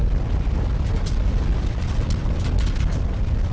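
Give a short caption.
Deep rumbling noise picked up on a camera microphone.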